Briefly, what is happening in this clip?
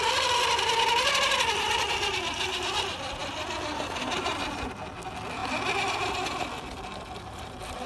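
Electric motor and gear drivetrain of a Redcat Gen8 Axe RC rock crawler whining under throttle as it climbs, the pitch wavering and sliding with the throttle.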